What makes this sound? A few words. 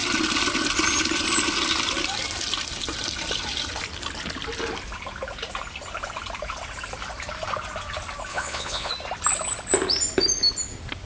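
water pouring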